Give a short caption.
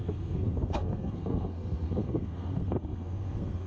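Komatsu PC210 hydraulic excavator at work: its diesel engine running with a steady low hum, with irregular knocks and scrapes as the bucket digs into a pile of sandy soil.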